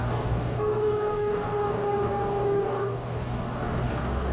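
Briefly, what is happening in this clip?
Inside a 2004 New Flyer DE60LF hybrid articulated bus with an Allison EP50 hybrid drive and Caterpillar C9 diesel.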